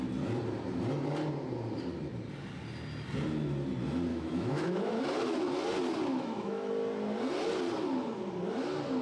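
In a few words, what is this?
snowmobile engine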